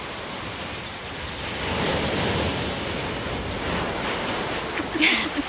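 Sea surf washing on a shingle beach: a steady rushing noise that swells about one and a half seconds in. Near the end a woman starts to laugh briefly.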